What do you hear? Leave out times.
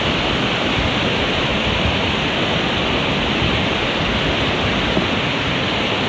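Whitewater rapids of the Kananaskis River rushing and churning close around a kayak.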